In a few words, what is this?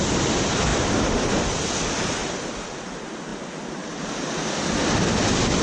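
ocean surf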